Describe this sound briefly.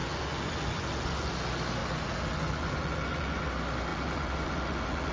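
Case 970 tractor's engine idling steadily.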